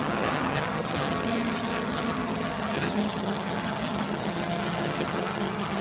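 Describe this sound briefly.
Rallycross race cars' engines running hard and revving up and down as several cars race round the circuit.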